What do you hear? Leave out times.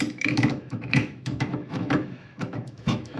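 Irregular clicking, creaking and scraping of a hand tool turning a central heating pump isolation valve on the copper pipe above the pump.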